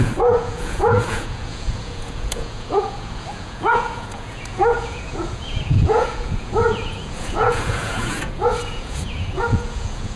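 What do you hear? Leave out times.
Hand saw crosscutting a wooden sill beam. Short, uneven strokes start the cut.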